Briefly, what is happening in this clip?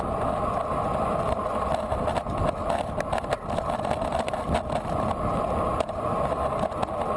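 Steady wind rush and road noise on an action camera mounted low on a road racing bicycle at speed, with a constant hum underneath.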